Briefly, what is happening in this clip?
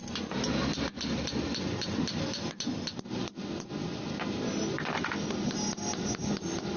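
Hand hammer striking a steel chisel held on a piece of steel over an anvil: many sharp metal-on-metal blows at uneven spacing, some much louder than others.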